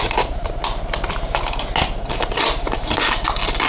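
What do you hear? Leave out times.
Trading-card pack wrapper being torn open and crinkled by hand: a run of irregular crackles and short rips.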